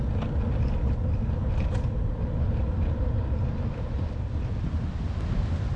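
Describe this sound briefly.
Wind rumbling on the microphone of a camera riding along on a moving e-bike, with a faint steady whine underneath.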